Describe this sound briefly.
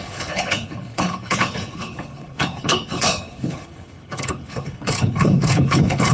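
Ratchet wrench clicking as the nut is run down on a replacement snowblower auger shear bolt.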